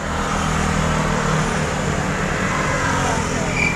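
A road vehicle, likely a car, driving by on the street: a steady engine hum and road noise that swells in the first second and holds. Near the end a repeating high chirp from insects begins, a few pulses a second.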